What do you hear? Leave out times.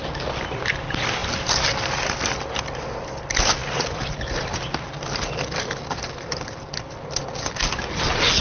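Hand pruning shears snipping grapevine canes.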